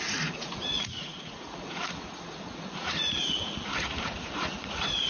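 Steady high-pitched drone of insects, with one sharp knock about a second in.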